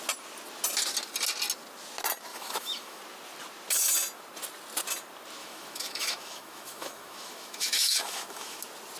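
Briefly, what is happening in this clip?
Irregular small clicks, knocks and clinks of objects being handled.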